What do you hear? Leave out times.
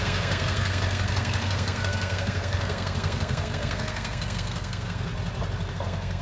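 Ford 7.3 L Power Stroke V8 turbo diesel running at a steady idle.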